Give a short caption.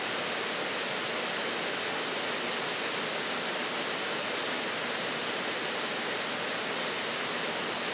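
Small waterfall dropping into a rocky pool: a steady, even rush of falling water that does not change.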